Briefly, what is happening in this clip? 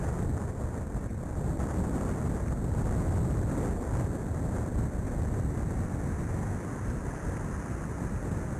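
Wind buffeting the built-in microphone of iVUE 720p video glasses worn while riding a bicycle, a loud, steady rumbling noise that drowns out everything else.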